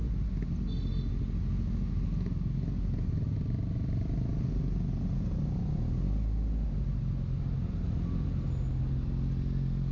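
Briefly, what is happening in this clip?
Kawasaki Ninja ZX-6R inline-four running through an Akrapovic exhaust while the bike is ridden, its note holding fairly steady and wavering slightly in pitch over a steady rush of noise.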